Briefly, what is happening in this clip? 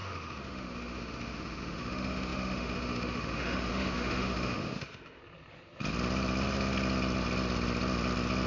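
Hitachi CG24ECP(S) 24cc two-stroke brushcutter engine running.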